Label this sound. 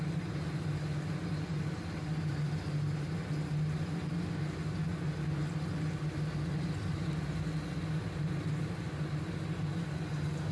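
machine hum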